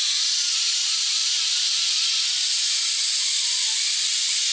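Pneumatic air ratchet running on the bolt of a bushing press tool: a steady, loud hiss of exhaust air with a faint wavering whine.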